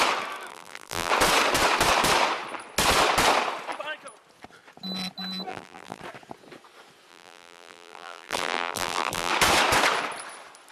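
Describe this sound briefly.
Gunshots in rapid volleys in an exchange of fire with police.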